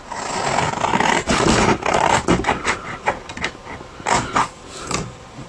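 Scissors cutting through a sheet of scrapbooking paper: a run of short snips with paper rustling, starting about half a second in.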